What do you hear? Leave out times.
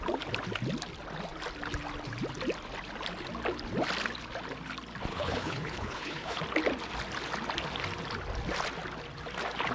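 Sea kayak paddling on choppy open water.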